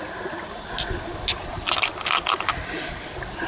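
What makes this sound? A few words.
beads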